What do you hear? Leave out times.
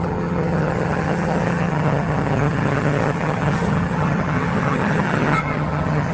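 KATO tracked excavator's diesel engine running steadily under work.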